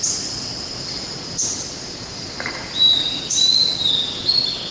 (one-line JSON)
{"title": "bird's soundscape and wind noise in trees, São Sebastião da Grama - SP, Brasil - bird's soundscape and wind noise in trees", "date": "2022-04-09 10:32:00", "description": "This soundscape archive is supported by Projeto Café Gato-Mourisco – an eco-activism project host by Associação Embaúba and sponsors by our coffee brand that’s goals offer free biodiversity audiovisual content.", "latitude": "-21.74", "longitude": "-46.69", "altitude": "1239", "timezone": "America/Sao_Paulo"}